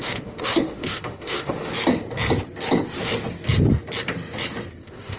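Ratchet wrench clicking in an even rhythm, about two to three clicks a second, as the bolts of a newly fitted left engine mount are turned; the clicking stops about four and a half seconds in. A few dull knocks of the tool against the mount come in between.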